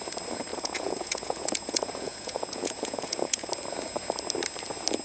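Footsteps crunching through fresh snow, a dense, irregular crackling patter.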